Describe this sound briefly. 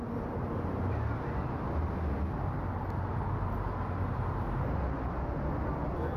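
Busy city street ambience: a steady rumble of road traffic with passers-by, picked up live on a walking camera's microphone.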